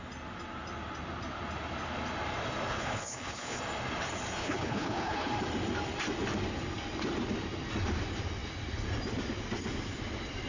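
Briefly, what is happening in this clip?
Safetran mechanical railway warning bell ringing with rapid, even strokes, the signal that a standard-gauge train is approaching.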